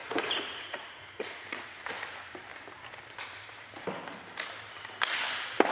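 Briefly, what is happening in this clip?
Floorball shots and saves in a large sports hall: scattered clicks and knocks of sticks striking the plastic ball and the ball hitting the goalkeeper and the floor.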